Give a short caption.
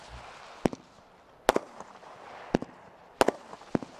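Megabanger Twilight consumer firework shooting flaming balls.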